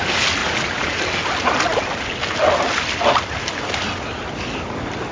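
Sea water splashing and sloshing around a swimmer stroking through the waves, with a few short breathy cries or gasps about one and a half to three seconds in.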